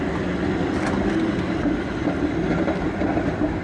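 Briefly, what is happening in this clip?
Vintage tram car rolling past on street rails: a steady rumble of wheels on track, with sharp clicks and knocks as the wheels cross rail joints and points.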